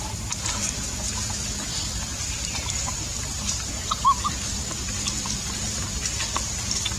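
Steady low outdoor rumble with scattered faint ticks, and a single short, high chirp from an animal about three and a half seconds in.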